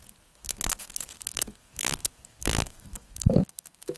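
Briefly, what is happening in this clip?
Chisels working dovetail joints in wood.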